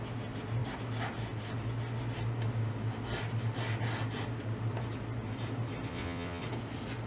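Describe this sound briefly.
Wooden pencil sketching on paper: light, scratchy strokes that come and go.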